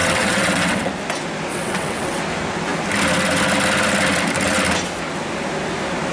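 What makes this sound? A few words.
sewing machine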